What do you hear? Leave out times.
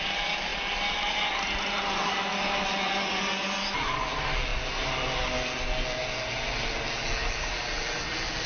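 Several small two-stroke kart engines racing, their pitch rising and falling as the karts speed up out of corners and back off into them, with more than one engine often heard at once.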